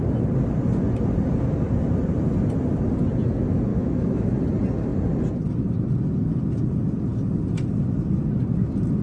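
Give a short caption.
Steady cabin noise of an Airbus A330-200 airliner in flight, a low engine and airflow rush heard inside the cabin.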